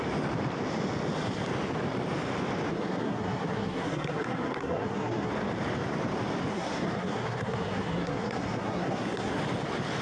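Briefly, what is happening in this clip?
Steady rushing wind noise buffeting the microphone while riding a bicycle in the rain, mixed with the hiss of rain and wet road.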